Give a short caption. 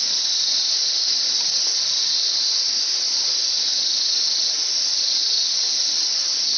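A chorus of insects shrilling steadily at a high pitch, unbroken and without change in level.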